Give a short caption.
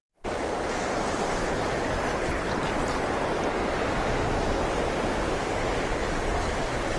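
Ocean surf washing in and breaking on a sandy beach, a steady rush of water.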